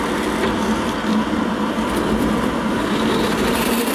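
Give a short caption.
Workshop tool noise from working steel: sawing, filing and rubbing, cut together from several shots.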